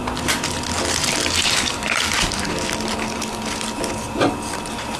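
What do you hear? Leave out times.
Thin plastic packaging crinkling as it is handled.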